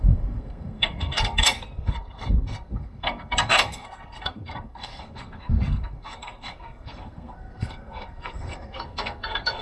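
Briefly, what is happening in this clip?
Hand ratchet clicking in short runs, turning a socket on an extension to draw up the three bolts of a new front hub assembly, with light metal clinks between strokes.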